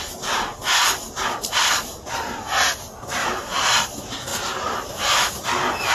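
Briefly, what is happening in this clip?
Hands working fine gray sand: scooping it up, crumbling damp clumps and letting the grains pour from the fists. It is heard as a run of short, irregular gritty rustles.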